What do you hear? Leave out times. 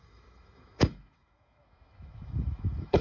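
Consumer silver willow canister shell firework: a sharp thump as the lift charge fires it from the mortar tube.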